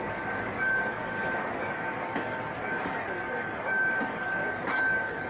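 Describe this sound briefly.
GM G22W diesel locomotive and its passenger coaches rolling past a level crossing.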